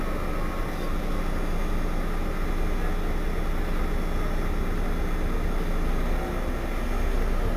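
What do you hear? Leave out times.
Irisbus Citelis 12 city bus's rear-mounted engine idling steadily while the bus stands at a stop.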